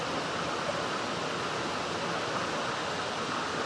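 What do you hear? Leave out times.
Forest waterfall running: a steady, even rush of falling water.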